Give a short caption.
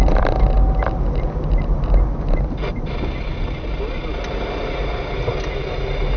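Car driving slowly, heard from inside the cabin.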